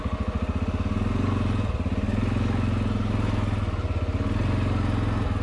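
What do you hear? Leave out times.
ATV engine running steadily under load, its revs rising and falling as the machine rides.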